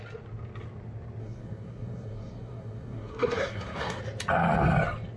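A man drinking from a plastic jug, mostly quiet at first; about three seconds in comes a short sound, then a sharp knock and a loud half-second rush of noise as the jug is brought down.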